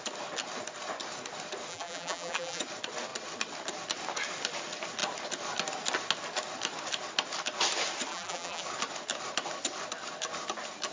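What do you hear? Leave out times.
Bow drill being worked.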